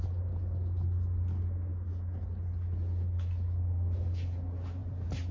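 A steady low hum with scattered light knocks and scuffs from footsteps on a concrete floor; the knocks come a little stronger near the end.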